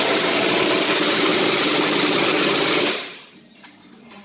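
A power tool or similar machine runs loudly and steadily with a hissing whir, then cuts off about three seconds in.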